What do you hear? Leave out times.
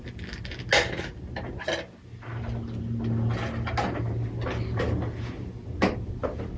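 Plastic clicks and knocks from handling a large multi-disc DVD case to take out a disc.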